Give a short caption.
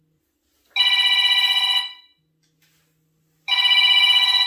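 Mobile phone ringing with a trilling ringtone.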